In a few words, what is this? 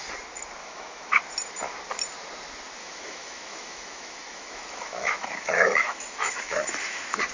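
dog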